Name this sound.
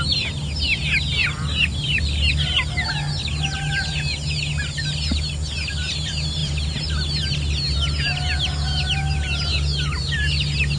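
chickens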